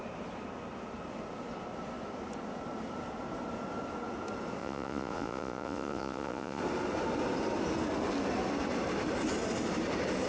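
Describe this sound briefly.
Korail Nuriro electric multiple unit approaching and passing.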